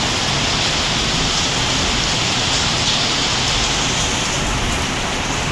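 Steady rain falling on a concrete courtyard and tree leaves: an even hiss with faint scattered drop ticks.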